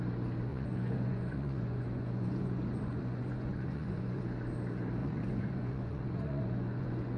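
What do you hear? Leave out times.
Reef aquarium's pumps humming steadily, a low mains-pitched drone with a wash of circulating-water noise under it.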